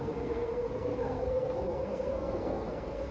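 Underground MRT metro train whining and rumbling, its motor tone rising slowly in pitch as it gathers speed.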